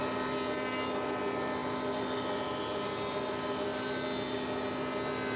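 Thickness planer running steadily as squared timber is fed through to plane it down to width: an even machine noise with several held hums and no change in level.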